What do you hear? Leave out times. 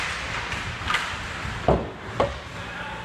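Ice hockey play close to the net: skate blades scraping and carving on the ice in repeated short sweeps, with stick and puck clatter, over a steady low arena hum.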